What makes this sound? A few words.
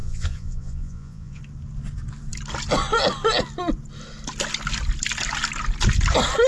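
water splashing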